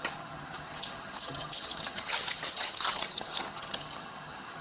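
Trading cards being slid and flipped through by hand: a string of faint papery rustles and flicks, busiest around the middle.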